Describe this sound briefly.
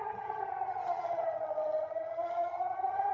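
Civil defense siren wailing.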